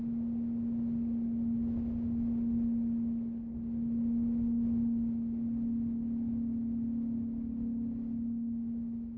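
A single low drone note held steady over a rushing, wind-like noise, swelling slightly in the middle and fading out near the end.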